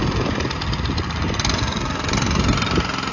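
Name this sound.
motorbike engine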